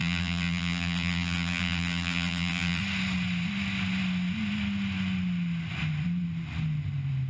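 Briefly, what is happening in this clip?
Race car engine heard onboard at speed on a circuit, with road and wind noise.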